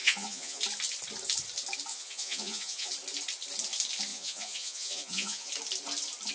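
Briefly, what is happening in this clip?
Water running steadily from cut bamboo spouts into a stone shrine hand-washing basin (chōzubachi), a continuous splashing trickle.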